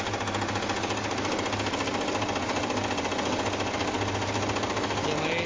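Singer 8280 electric sewing machine running steadily at speed, its needle mechanism ticking rapidly and evenly as it stitches through fabric.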